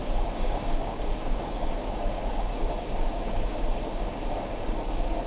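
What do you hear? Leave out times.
Steady background hiss with a constant low hum.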